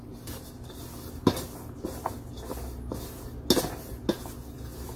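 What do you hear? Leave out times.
Hand mixing crumbly pie dough in a stainless steel bowl: soft rubbing and squishing, with irregular light taps and clicks of the hand against the steel.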